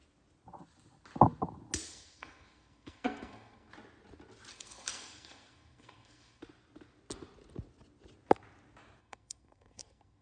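Handling noise from a camera tripod being adjusted and moved: knocks and clicks with some scraping and rustling, the loudest thunk about a second in.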